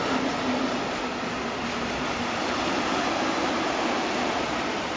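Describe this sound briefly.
Freight train of tank wagons hauled by an ET22 electric locomotive passing through a station at speed.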